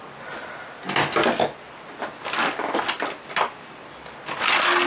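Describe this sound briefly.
Clear plastic acetate sheet crackling and rustling in several short bursts as it is pressed flat and its folds are creased by hand.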